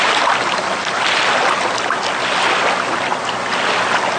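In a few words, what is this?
lapping waves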